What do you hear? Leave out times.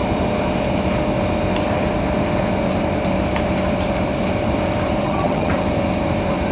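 Steady hum and hiss of an SMRT C151 metro train standing at a station platform with its doors open, its onboard equipment running.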